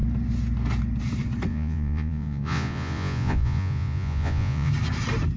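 A cardboard shoe box being opened by hand: scattered short clicks and scrapes as the lid is worked loose and slid off. Under it runs the steady low hum of a car idling, heard from inside the cabin.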